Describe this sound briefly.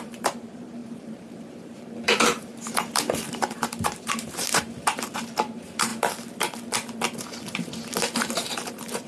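Thick coffee-brown slime being stretched, pulled apart and pressed by hand, crackling and popping with many small sharp clicks.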